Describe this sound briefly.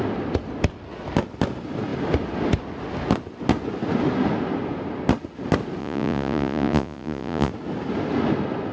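Aerial fireworks display.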